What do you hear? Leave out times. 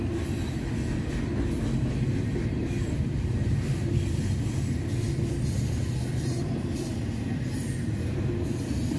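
Double-stack container well cars of a freight train rolling past close by: a steady low rumble of steel wheels on rail, with irregular sharp high squeaks and clanks.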